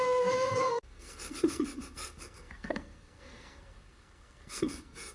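A loud howl at one steady pitch, held for about a second and cut off abruptly, followed by a few short breathy huffs and light rustling.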